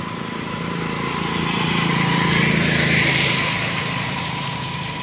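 A motor vehicle passing on a wet road: engine hum and tyre hiss swell to a peak about two and a half seconds in, then fade. The sound cuts off abruptly near the end.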